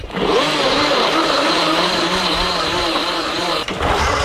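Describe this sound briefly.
Pedal-powered bike blender running: the blade, driven from the bike's rear wheel, whirs through a smoothie.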